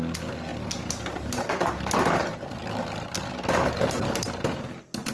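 Beyblade spinning top clattering in a clear plastic stadium bowl: a busy run of sharp clicks and scraping, louder in two stretches near the middle.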